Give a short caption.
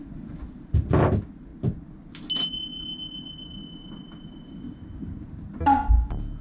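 Knocks and thumps of someone climbing onto a wooden kotatsu table.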